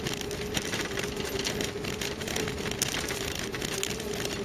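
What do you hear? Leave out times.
Land Rover Series III driving slowly over a rough stony track: the engine running with a steady tone, over a constant crackle and rattle of stones under the tyres and the jolting vehicle.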